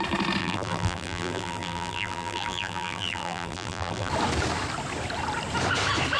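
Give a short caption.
Wild animal and bird calls outdoors.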